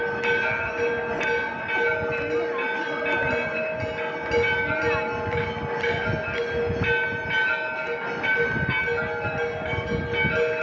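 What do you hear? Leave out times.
Temple bells ringing continuously during an aarti, a steady metallic clangour of several overlapping ringing tones, with crowd voices underneath.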